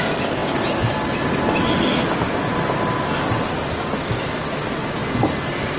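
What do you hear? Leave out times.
Insect chorus buzzing on one steady high pitch without a break.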